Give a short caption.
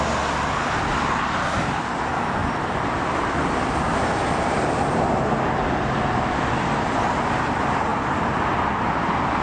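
A steady, loud outdoor roar: jet engines of a Boeing 787 airliner on final approach mixed with road traffic, and strong wind buffeting the microphone.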